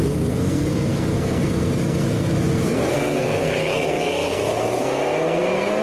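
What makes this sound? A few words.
race car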